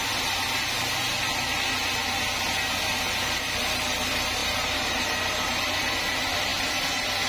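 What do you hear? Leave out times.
Band sawmill running, its blade cutting through a dry mahogany log.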